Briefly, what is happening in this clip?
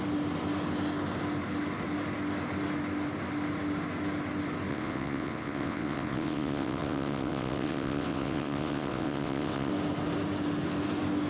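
Pillow-shaped snack forming and cutting machinery running steadily, its motors and rollers making a continuous mechanical drone.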